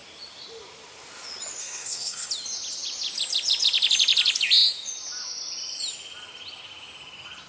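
Small songbirds singing: high chirps that run into a fast trill in the middle, then a dry buzzing trill that stops near the end.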